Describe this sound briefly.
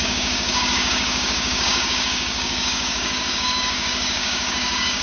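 Band sawmill running steadily and ripping a sengon log lengthwise into boards. The sawing hiss changes level several times as the blade works through the wood.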